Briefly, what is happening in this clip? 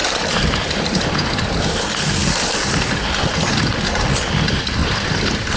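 Mountain bike rolling down a dirt trail: tyre noise over dirt and leaf litter, with frequent small clicks and rattles from the bike over bumps, and wind rumble on the camera's microphone.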